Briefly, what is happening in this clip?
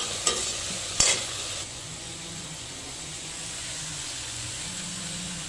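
Sliced brinjal, onion and tomato frying in oil with a steady sizzle. A spatula scrapes and clacks against the pan in bursts.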